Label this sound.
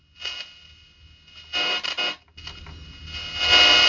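transistor radio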